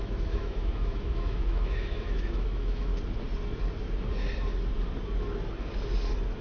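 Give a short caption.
Steady wind rumble on the microphone of a camera riding on a moving bicycle.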